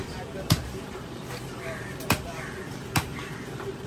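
Butcher's cleaver chopping beef on a wooden stump block: three sharp, unevenly spaced chops, with a few lighter knocks between them.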